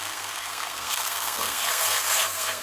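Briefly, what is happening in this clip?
Spatula stirring a thick bitter gourd masala in a hot nonstick wok, with faint sizzling.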